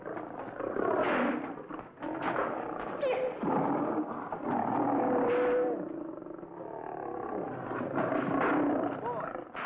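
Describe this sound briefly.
Lions roaring and snarling repeatedly, one burst after another with only brief gaps, from a group of lions being worked with whip and chair in a cage.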